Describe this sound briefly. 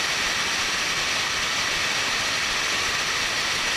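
Whitewater of a big river rapid rushing steadily, the water pouring over rock right at the microphone.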